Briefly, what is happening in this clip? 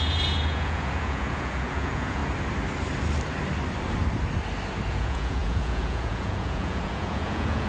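Steady city traffic noise with a deep low rumble.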